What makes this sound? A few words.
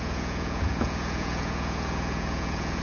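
sawmill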